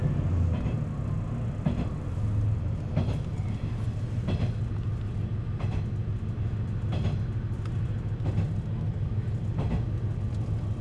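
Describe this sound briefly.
Tosa Kuroshio Railway 9640 series diesel railcar under way, heard from the driver's cab: a steady low diesel engine note with the wheels clicking over the rail joints.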